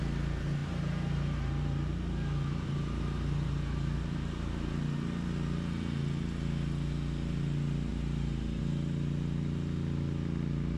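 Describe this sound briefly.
Small engine of a piece of lawn-care equipment running steadily at a constant speed, an even drone with no revving or stops.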